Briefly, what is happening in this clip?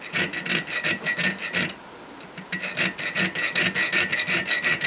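A round file scraping back and forth across the edge of a steel scratch-stock cutter blade clamped in a vise, in quick short strokes as the cutting profile is shaped.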